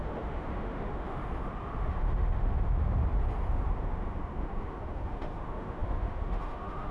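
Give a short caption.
Wind rushing over the microphone and tyres rolling on asphalt as a Trottibike scooter moves along at speed.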